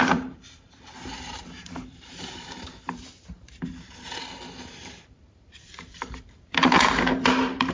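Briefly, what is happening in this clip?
Chalky white bars clacking and knocking against each other and the tray as they are picked up and set down. The clatter comes in bursts.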